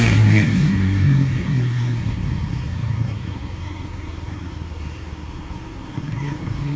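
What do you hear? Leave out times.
Small child-sized dirt bike engine running as it is ridden around, its pitch rising and falling with the throttle.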